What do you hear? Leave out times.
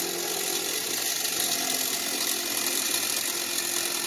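Milling machine spindle running while an end mill cuts a metal intake adaptor fed by hand.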